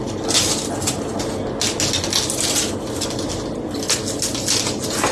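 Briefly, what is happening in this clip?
A small kitchen knife clicking and tapping irregularly on a wooden cutting board as shallots are peeled and cut, over a faint steady hum.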